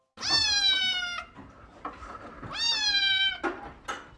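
Grey-and-white kitten meowing: two long, loud meows about two seconds apart, each rising in pitch at the start, then holding steady and dropping slightly at the end.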